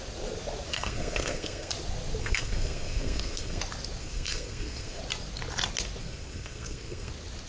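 Dry split wood crackling and clicking in irregular sharp snaps as sticks are laid onto a smouldering kindling fire, with one louder snap near the end.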